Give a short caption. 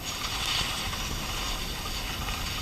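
Skis sliding and scraping over firm snow.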